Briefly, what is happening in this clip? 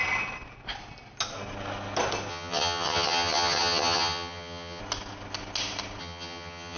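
Espresso preparation at a commercial espresso machine.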